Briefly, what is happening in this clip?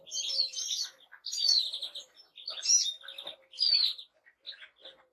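Finches singing together, goldfinches, greenfinches and siskins.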